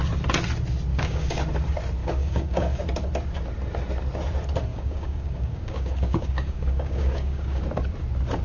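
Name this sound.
handling noise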